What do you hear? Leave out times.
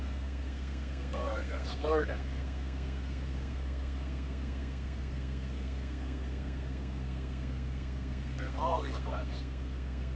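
Steady drone of a 1966 Mooney M20E's four-cylinder Lycoming IO-360 engine and propeller, heard inside the cabin on final approach.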